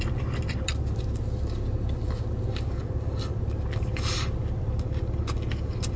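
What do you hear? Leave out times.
Close-miked biting and chewing of a hamburger: wet mouth clicks and small crunches.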